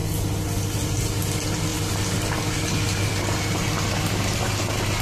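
Breadcrumb-coated aloo tikki deep-frying in hot oil in a kadhai, a steady sizzle and bubbling, freshly turned over to crisp the second side.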